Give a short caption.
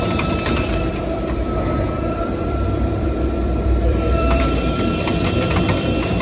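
Haas ST-40 CNC lathe turning a part under flood coolant: steady machine running with a few constant whining tones, a coolant spray hiss and a dense patter of clicks.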